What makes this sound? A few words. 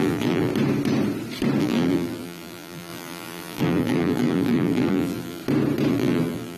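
rubber mallet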